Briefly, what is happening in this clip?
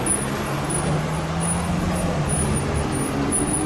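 Street traffic.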